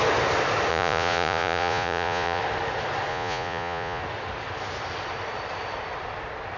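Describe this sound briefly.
Electric-hauled freight train of covered hopper wagons rolling past, wheels clattering steadily over the rail joints.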